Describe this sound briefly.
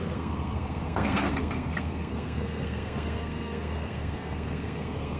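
Hitachi hydraulic excavator running, its diesel engine steady under a hydraulic whine as the boom and bucket move.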